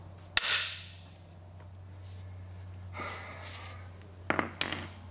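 Hammer blows on the end of a cam bearing installer's driver bar, driving a camshaft bearing into an engine block. One blow rings out metallically about half a second in, then two quicker blows follow near the end.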